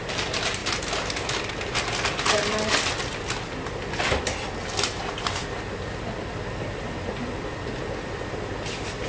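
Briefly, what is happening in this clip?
Plastic packaging of pre-cooked mussels crinkling and rustling as it is handled and opened, in irregular clicks and crackles, over a steady background hiss.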